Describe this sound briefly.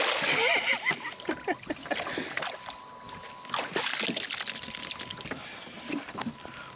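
Water splashing as a barramundi is released by hand over the side of a boat.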